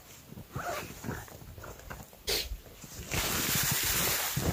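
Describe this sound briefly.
Soft handling rustles.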